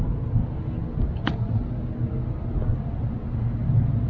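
A single crisp click of an iron striking an RZN distance golf ball on a short chip shot, about one and a half seconds in, over a faint low background rumble.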